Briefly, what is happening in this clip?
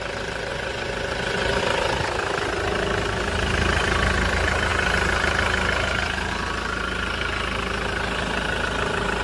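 The 2008 Hyundai Grand Starex van's engine idling steadily, heard through the open engine compartment. A few sharp thuds and clunks come through.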